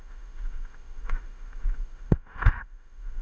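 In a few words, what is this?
tennis racket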